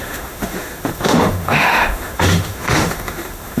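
A hand-operated jack under a quad bike's front being worked to lift it, giving several separate creaking, scraping mechanical strokes about half a second to a second apart.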